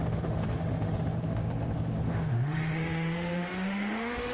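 Drag cars, an old VW Passat among them, held at high revs on the start line, then launching about two and a half seconds in: the engine note dips and climbs steadily as they accelerate away down the strip.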